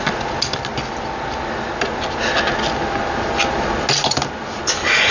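Light plastic clicks and taps of a Bakugan toy ball and a card being handled, with a louder cluster of clatter about three and a half seconds in.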